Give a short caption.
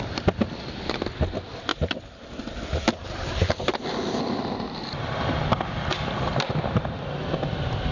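Skateboard wheels rolling on concrete, broken by sharp clacks of the tail popping and the board landing, again and again.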